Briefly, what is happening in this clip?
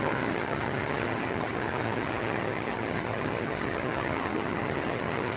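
River current rushing steadily through a shallow riffle, an even hiss of moving water.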